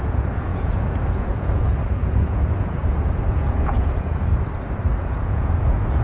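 Steady outdoor street ambience with a low, uneven rumble and no distinct event standing out.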